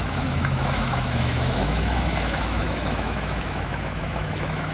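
Range Rover 4x4's engine running as it drives, its low note rising and falling with the revs over a steady haze of driving noise.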